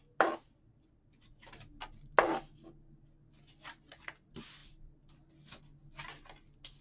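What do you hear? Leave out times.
Tarot cards being dealt from a deck and laid down on a table: irregular crisp snaps and short slides of card stock.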